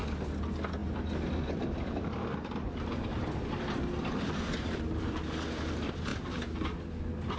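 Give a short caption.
Continuous loud metal clanking and rattling, with many sharp knocks over a steady low mechanical hum.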